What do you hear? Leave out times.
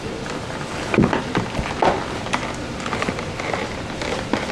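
Thin plastic strawberry clamshell crackling and clicking as a cat grabs, rubs against and shoves it across a wooden floor: a handful of sharp clicks.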